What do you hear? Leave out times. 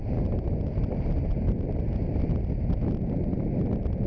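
Wind buffeting the microphone of a helmet-mounted action camera on a moving road bike: a loud, steady low rumble with a constant patter of small knocks from the shaking camera.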